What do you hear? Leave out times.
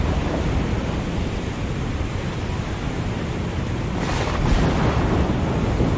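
Steady rain with thunder in a storm: a constant hiss of rainfall broken about half a dozen times by sudden thunderclaps and low rolling rumbles.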